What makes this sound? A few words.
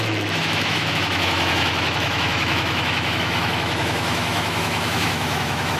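car engine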